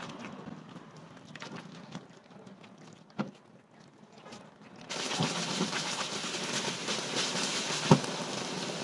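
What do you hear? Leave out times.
Crumbled chhana cooking in ghee in a nonstick pan, stirred and scraped with a spatula. It starts with a few light taps.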